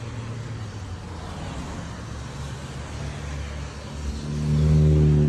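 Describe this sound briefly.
Cars passing on a wet road, with a steady hiss of tyres on the soaked asphalt.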